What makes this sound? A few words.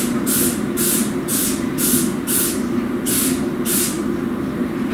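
spray bottle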